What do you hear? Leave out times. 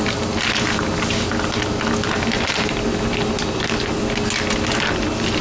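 Clear plastic bag crinkling and crackling in the hand as marinade is squeezed out of it, with scattered small clicks.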